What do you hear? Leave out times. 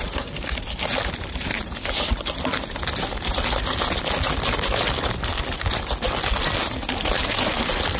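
Mountain bike running fast down a rough dirt trail: a dense, continuous rattle and clatter of the bike and its tyres over stones and roots.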